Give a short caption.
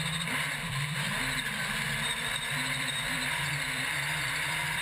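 Racing engine heard from onboard, revving hard and falling off again and again as the driver goes on and off the throttle and shifts through the run, under a steady hiss.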